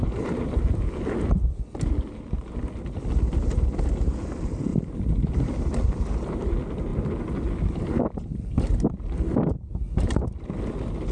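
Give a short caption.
Wind buffeting the action-camera microphone while a Canyon mountain bike's tyres rumble over a dirt trail, with frequent knocks and rattles as it runs over bumps.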